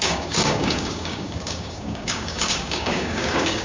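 Blue painter's tape being peeled off a glass door: two short rips in the first second, then softer crinkles of tape and paper.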